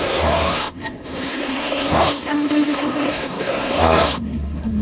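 Airbrush spraying paint: a steady hiss of compressed air. It breaks off briefly about a second in and stops about four and a half seconds in as the trigger is released.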